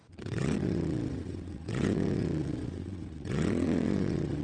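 An engine revved three times about a second and a half apart. Each rev climbs quickly in pitch and then falls away slowly.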